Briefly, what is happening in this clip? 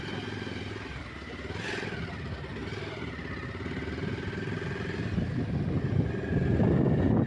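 Small motorbike engine running while riding along a road, with wind rumbling on the microphone.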